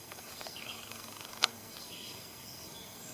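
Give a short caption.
Songbirds chirping and singing from the lakeshore, with a few sharp knocks and a faint low hum underneath.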